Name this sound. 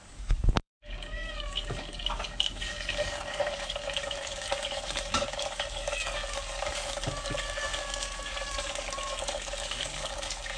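frying fish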